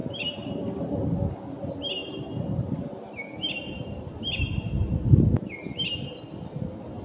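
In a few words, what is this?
songbird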